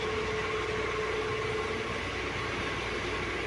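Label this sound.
background hum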